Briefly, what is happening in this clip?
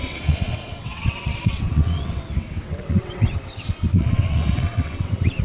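A mob of livestock bleating, several calls overlapping and repeating throughout.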